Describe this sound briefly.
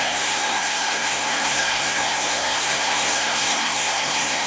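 Handheld hair dryer blowing steadily on a wet ink wash on paper: an even rushing of air with a thin steady whine, the hiss swelling and easing slightly as the dryer is moved over the sheet.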